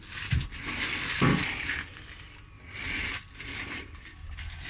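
Rustling and light handling noises as slices of cheese are laid onto bread, with one knock about a second in.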